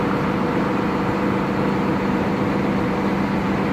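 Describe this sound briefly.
Steady city background noise: a machinery drone holding a few fixed pitches over distant traffic.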